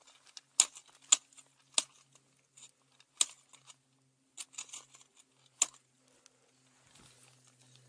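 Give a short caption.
Ice tools striking steep waterfall ice: about half a dozen sharp, irregular strikes with small metallic clinks between them as the climber places the tools.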